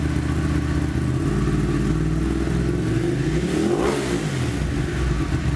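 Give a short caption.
Ducati Hypermotard 821's 821 cc L-twin engine running through a Termignoni titanium silencer.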